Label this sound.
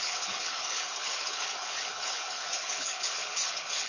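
coffee roaster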